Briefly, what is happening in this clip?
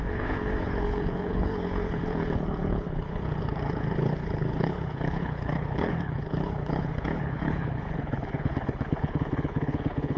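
Honda CRF250X dirt bike's single-cylinder four-stroke engine, heard up close from the rider, revving up and easing off repeatedly as the bike is ridden.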